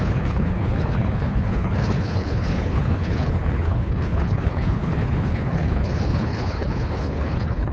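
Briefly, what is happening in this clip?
Wind rushing loudly over the microphone of a motorcycle on the move, with the 2014 Yamaha FZ-09's three-cylinder engine running steadily underneath.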